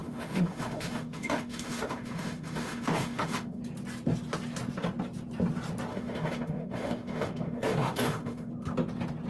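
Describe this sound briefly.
Scattered sharp clicks, snips and knocks of scissors and packaging as a mountain bike is freed from its cardboard shipping box, over a steady low hum.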